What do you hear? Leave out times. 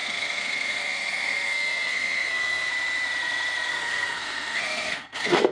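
Cordless drill boring a large hole through a PVC pipe end cap. The motor whines steadily, its pitch dipping and wobbling as the bit bites into the plastic.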